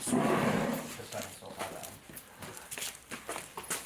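Rubber knee pads and sandals scuffing and knocking on a floor as a person moves along on his knees. There is a louder scrape in the first second, then scattered lighter scuffs and taps.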